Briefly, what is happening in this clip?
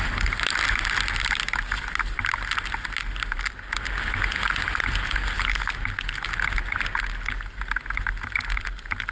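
Orange 223 downhill mountain bike rolling fast over a wet, rough trail: a steady hiss of tyres on mud and grit with frequent rattles and knocks from the bike.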